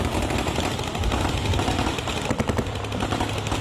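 Paintball markers firing rapid strings of shots, several guns at once, with a dense close burst about two and a half seconds in.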